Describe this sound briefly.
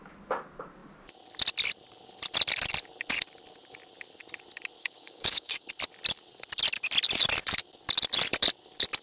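Clicks and knocks of parts and tools being handled.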